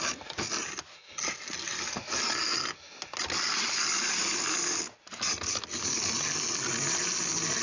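Hand-cranked grinding wheel grinding a replaceable sawmill blade tooth: a steady rasping grind, broken by a few short pauses. The tooth's end was flattened by hitting a nail and is being ground back into shape.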